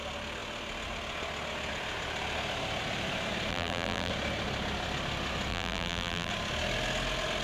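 An ambulance's engine running steadily. The level builds slowly and eases a little near the end.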